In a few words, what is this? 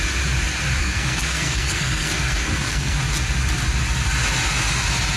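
car blower fan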